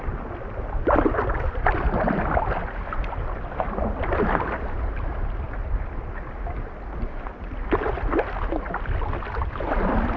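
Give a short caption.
Water splashing and sloshing around a sea kayak as it is paddled, with wind rumbling on the microphone.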